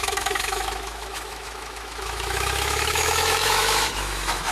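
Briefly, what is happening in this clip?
Farmall M tractor's four-cylinder engine pulling away under throttle and working up through the gears.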